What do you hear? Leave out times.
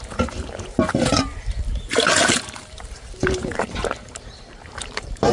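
Freshly boiled bamboo shoots being handled out of a cast-iron cauldron of hot water: irregular splashes, drips and knocks of the shoots against the water and a metal colander.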